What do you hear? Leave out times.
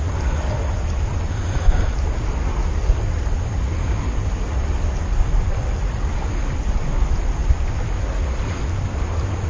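Creek water flowing steadily under a low outdoor rumble.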